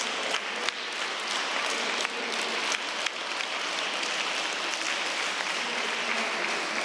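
Steady applause from a group of children clapping their hands: a dense, even patter of many small claps.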